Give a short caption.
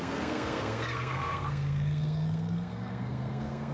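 A car engine revving as the car pulls away hard, with tyre noise.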